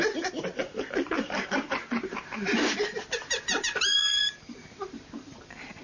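Stifled giggling in quick pulses for about three seconds, then a short run of high-pitched squeaks ending in one held squeak.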